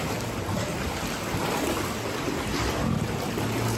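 Sea water sloshing and lapping against the rock inside a sea cave, a steady watery wash.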